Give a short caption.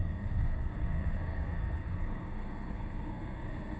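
2011 Subaru WRX's stock turbocharged EJ255 flat-four running under load on track, heard from inside the cabin along with tyre and wet-road noise.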